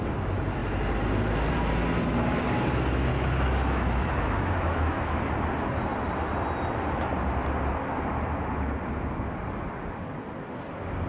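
Road traffic: a passing vehicle's noise swells to a peak about three and a half seconds in, then slowly fades.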